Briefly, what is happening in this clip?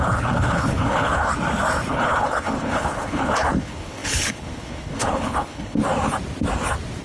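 Pencil scratching across paper while sketching.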